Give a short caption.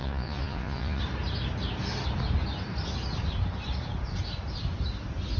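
Small birds chirping in quick, repeated short notes over a steady low rumble.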